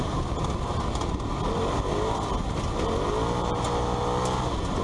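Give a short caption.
Polaris RZR side-by-side rally car's engine heard from inside the open cabin, its pitch repeatedly climbing and falling back as the driver accelerates and lifts between corners, over a constant rush of tyres on the dirt road.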